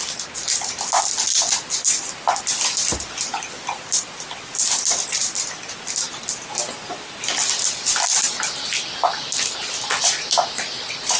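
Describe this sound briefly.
Kittens scrabbling and rustling about in play.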